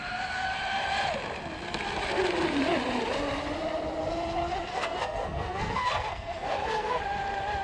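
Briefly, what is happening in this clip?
Radio-controlled speedboat's electric motors and props whining out on the water.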